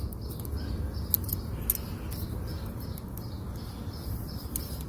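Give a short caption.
About five sharp metallic clicks from a folding multitool being handled and its saw blade opened and closed, over faint steady chirping and a low rumble.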